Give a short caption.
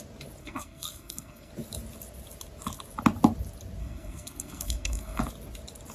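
A mouth biting and chewing a crumbly white piece of chalk, with irregular crunches.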